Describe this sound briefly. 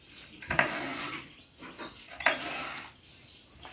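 Kitchen knife cutting through peeled raw potato and knocking on a wooden chopping board.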